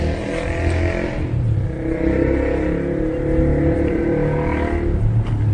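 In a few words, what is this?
vehicle engine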